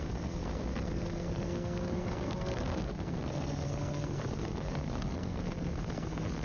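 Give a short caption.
Toyota VITA-01 race car's 1.5-litre four-cylinder engine running hard, heard from onboard at speed. Its pitch climbs through the revs and drops back several times as the car accelerates and lifts or shifts. Heavy wind rush on the microphone runs under it throughout.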